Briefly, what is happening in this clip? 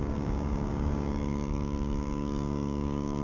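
Honda Ruckus 49cc four-stroke single-cylinder scooter engine running at a steady cruising speed under wind noise.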